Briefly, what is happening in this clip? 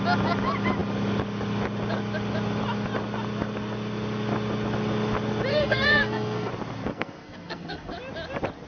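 Motorboat engine running at speed while towing, with wind buffeting the microphone and wake water rushing.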